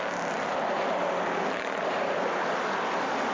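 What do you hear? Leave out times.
Several IMCA Hobby Stock race cars running hard around a dirt oval, their engines making a dense, steady roar as they pass close together.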